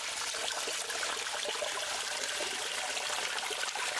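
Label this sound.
running water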